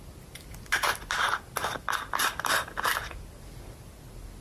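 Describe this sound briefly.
Small plastic makeup pot being twisted and pried open.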